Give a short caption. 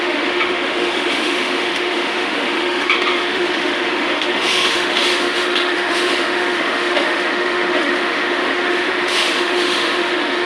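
Liquid boiling in a steel wok around fish and scallions: a steady hiss and bubbling over a steady hum.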